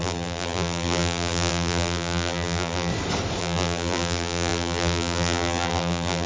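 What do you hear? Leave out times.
Coal hopper wagons of a long freight train rolling past steadily, wheels clattering on the rails, with a few brief faint wheel squeals.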